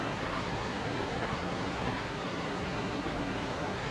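Water pouring from open dam gates: a steady, loud rush of falling water and spray.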